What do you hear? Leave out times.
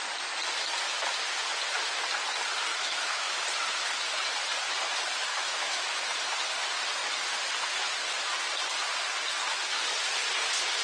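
Steady rain falling, an even hiss scattered with the ticks of single drops, a few of them louder.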